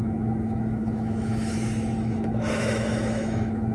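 A steady low hum of room tone, with two soft rushes of noise near the middle, the second one longer and fuller.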